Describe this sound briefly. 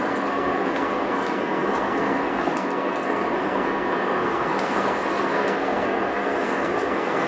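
Vegetables in green masala sizzling steadily in a nonstick pan on an induction cooktop, with a constant electrical hum from the cooktop under it.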